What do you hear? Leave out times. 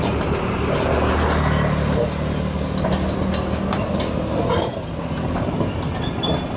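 Loaded narrow-gauge sugarcane rail wagons rolling slowly, with irregular metallic knocks and clanks from the wheels, couplings and wagon frames.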